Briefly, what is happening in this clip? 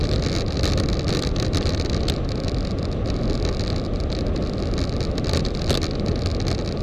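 Rushing wind buffeting a bicycle-mounted camera's microphone on a fast road descent, mixed with tyre-on-asphalt rumble. A few sharp knocks from bumps in the road stand out.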